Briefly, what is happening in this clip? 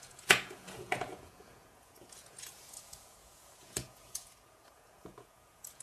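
Plastic K'nex rods and connectors clicking and snapping together as they are fitted by hand: scattered faint clicks.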